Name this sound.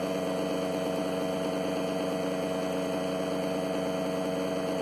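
cooling fan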